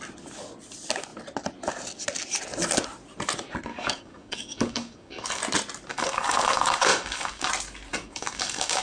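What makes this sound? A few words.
card pack wrapper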